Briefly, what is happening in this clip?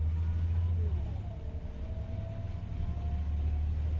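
Volvo B7RLE bus pulling away and accelerating with its ZF automatic gearbox, heard from inside the passenger saloon: a deep engine rumble under a loud gearbox whine.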